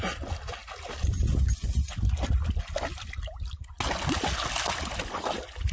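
A dog wading through a shallow stream, its legs splashing and sloshing through the water over a running trickle. Bouts of low rumble on the microphone come about one and a half seconds in and again near the end.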